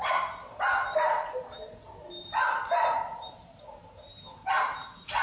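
A dog barking in short barks that come mostly in pairs, three sets a couple of seconds apart.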